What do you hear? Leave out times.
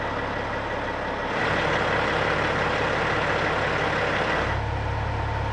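Diesel truck engine idling with a steady low rumble, while load chains clank and a chain binder is worked.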